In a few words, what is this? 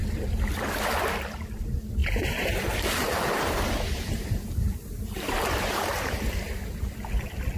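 sea waves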